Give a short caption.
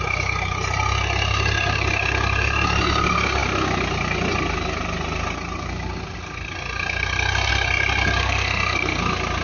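Swaraj 744 FE tractor's three-cylinder diesel engine running steadily under load while it pulls a tillage implement through dry soil. The sound swells and fades a few times.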